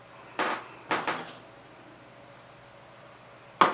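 A few short knocks and scrapes against a quiet background: two about half a second apart around the first second, and another sharp one near the end.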